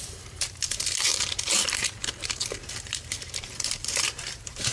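Foil wrapper of a Yu-Gi-Oh! booster pack crinkling and tearing as it is handled and opened, in irregular crackles that are busiest one to two seconds in.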